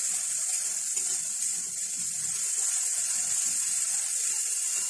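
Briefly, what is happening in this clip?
Grated onion and whole spices sizzling steadily in hot oil in a kadai, with a spatula stirring through the masala against the pan.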